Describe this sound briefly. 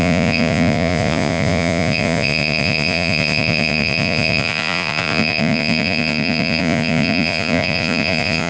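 Monoprice Select V2 (Prusa i3-style) 3D printer running a print: a steady hum with rapid, stuttering buzzes from the stepper motors as the print head moves.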